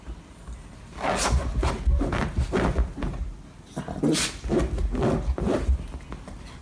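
American hairless terrier giving short play vocalizations in two quick clusters, about five each, mixed with scuffling in a fabric pet bed as it wrestles on its back.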